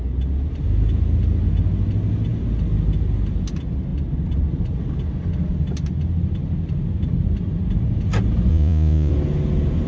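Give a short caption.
Car driving, heard from inside: a steady low engine and tyre rumble, with a couple of short knocks along the way.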